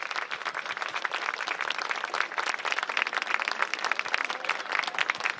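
Audience applauding, a dense clapping from many hands that fades out at the very end.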